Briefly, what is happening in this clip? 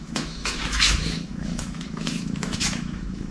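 Kitten purring close up, a steady low rumble, with frequent soft rustles and clicks and several low thumps scattered through.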